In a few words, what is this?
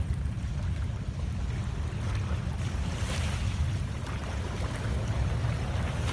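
waves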